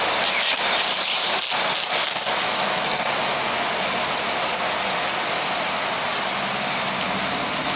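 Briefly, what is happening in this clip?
HO-scale model train running on Märklin track: a steady whirring hiss of the motor and wheels on the rails.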